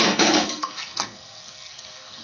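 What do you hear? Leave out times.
Perforated metal spoon scraping and stirring okra and potatoes in a stainless steel kadai, in four or five separate strokes: the final stir-fry on high flame.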